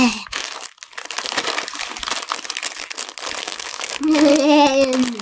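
Crinkly rustling as stuffed plush toys are handled and moved, running for about three seconds; a child's voice is heard briefly at the start and again near the end.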